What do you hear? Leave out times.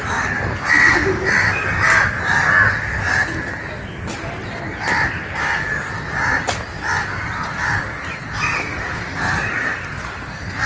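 Birds calling over and over, many short calls in a row, with a few faint clicks.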